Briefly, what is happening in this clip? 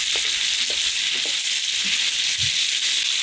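Sliced red onions sizzling as they fry in a wide steel pan, stirred with a wooden spatula that scrapes against the pan.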